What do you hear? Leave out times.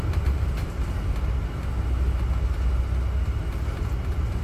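Cabin noise inside a 2016 MCI D4500CT coach running at highway speed on its Cummins Westport ISX12-G natural-gas engine: a steady low rumble of engine and road. Late on there is a single short knock, after which a steady hum joins the rumble.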